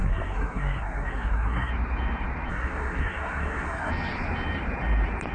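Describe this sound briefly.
Level crossing audible warning: a two-tone yodel alarm rapidly alternating between two pitches while the full barriers lower, over low wind rumble.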